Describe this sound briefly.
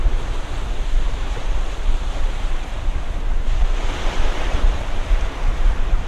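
Wind-driven waves breaking and washing on a gravel lakeshore.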